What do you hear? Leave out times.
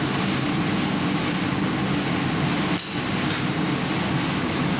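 Steady, dense industrial noise of a metal-casting foundry during a pour of molten metal from a crucible.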